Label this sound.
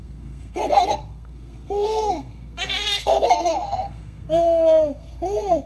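baby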